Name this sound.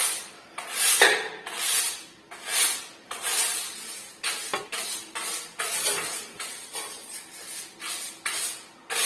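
brush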